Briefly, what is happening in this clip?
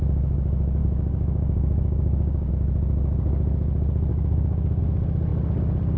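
Motorcycle engine running steadily while the bike is ridden at an even pace.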